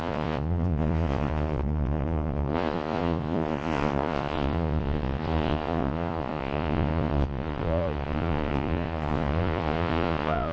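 Loud, steady rush of wind buffeting the camera microphone during a tandem skydive.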